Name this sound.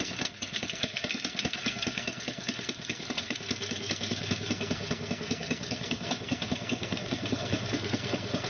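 stationary engine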